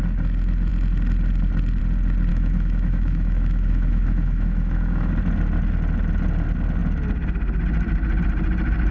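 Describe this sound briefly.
Supermileage vehicle driving steadily, its small engine running under loud wind rumble and road noise on the body-mounted camera.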